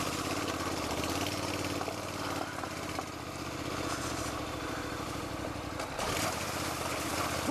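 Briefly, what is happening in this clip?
Honda NC700X DCT's 670 cc parallel-twin engine running steadily under way on a dirt track.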